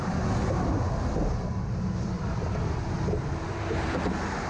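Wind buffeting the microphone, loud and steady, mixed with the rush of traffic on the highway lanes beside the walkway.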